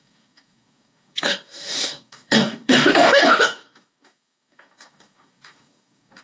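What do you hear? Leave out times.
A person coughing from the burn of extremely spicy noodles.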